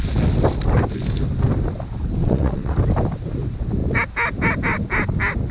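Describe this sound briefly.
Geese honking and ducks quacking, over a steady rush of wind on the microphone.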